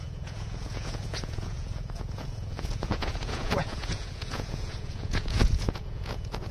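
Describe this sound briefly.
Mustard plants rustling and crackling as a person pushes and walks through a dense flowering mustard crop, with irregular footsteps, over a steady low rumble.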